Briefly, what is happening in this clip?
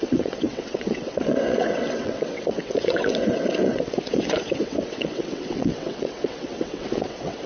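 Underwater noise picked up through a submerged camera.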